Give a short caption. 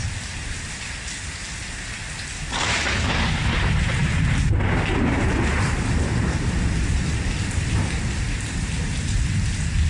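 Thunderstorm: heavy rain pouring steadily onto a paver patio and a swimming pool.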